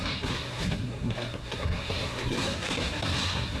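Boxing gloves striking focus mitts in quick combinations: an irregular series of sharp smacks, the loudest about three seconds in.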